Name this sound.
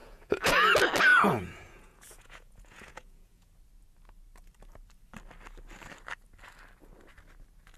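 cough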